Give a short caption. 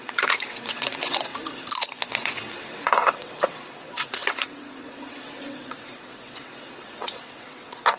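Handling noise from a water bottle being turned over in the hands and moved about on a tabletop.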